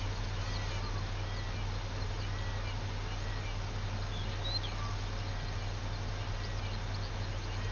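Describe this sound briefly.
Birds calling in the open.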